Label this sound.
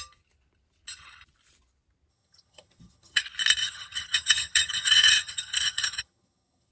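metal parts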